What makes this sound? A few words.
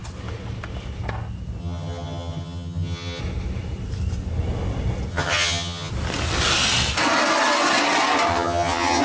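fuel pouring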